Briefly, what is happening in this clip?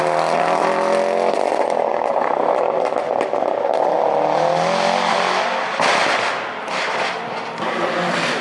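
Rally cars at full speed on a special stage. A Subaru Impreza's turbocharged flat-four revs hard through a corner with sharp cracks from the exhaust. After a cut, another rally car accelerates up through the gears, its engine note climbing and dropping at each shift.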